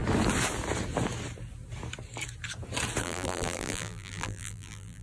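An Australian Terrier puppy chewing a paper banknote, the bill crinkling and rustling in soft, irregular bursts.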